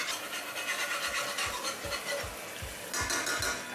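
A metal spoon stirring a simmering sauce in a stainless steel pot, scraping and knocking against the pan, with the sauce bubbling.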